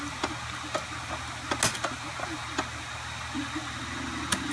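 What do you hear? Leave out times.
Scattered light clicks of a computer's pointer buttons.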